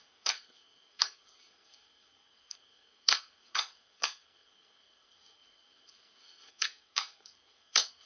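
Slime being pressed and poked, giving sharp popping clicks: about nine pops in three loose groups of about three. A faint steady high tone runs underneath.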